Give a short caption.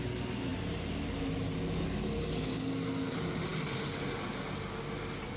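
Alexander Dennis Enviro 400 double-decker bus pulling away from a stop.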